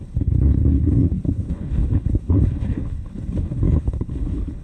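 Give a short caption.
Wind buffeting the camera microphone: an uneven low rumble that surges in gusts.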